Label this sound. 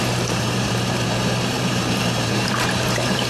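water splashing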